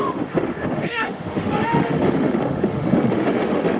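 Shouts from players and spectators at a football match, several short calls in the first two seconds, over a steady rush of wind on the microphone.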